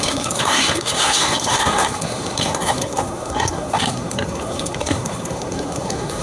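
Steel pot lid clinking and knocking as it is worked shut on the pot, with a single sharp metal click about three and a half seconds in. A steady hiss from the lit camping gas stove runs underneath.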